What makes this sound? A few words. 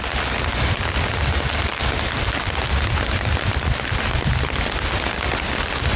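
river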